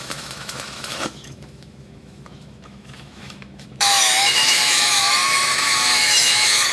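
Stick-welding arc crackling on the 8010 cap pass, breaking off sharply about a second in as the rod is stepped out of the puddle. Then, about three and a half seconds in, a loud power tool runs for about three seconds with a wavering whine and cuts off suddenly.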